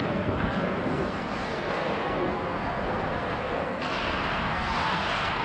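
Ice hockey skates gliding and scraping on rink ice, heard from a camera worn by a skater, as a steady rush of noise that grows brighter and hissier about four seconds in.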